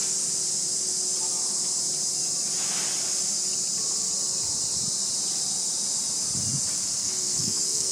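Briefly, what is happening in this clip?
Steady high-pitched chorus of insects droning without a break.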